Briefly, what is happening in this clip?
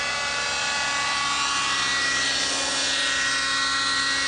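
Thunder Tiger Raptor 50 RC helicopter in flight, its nitro two-stroke glow engine and rotor running at high revs.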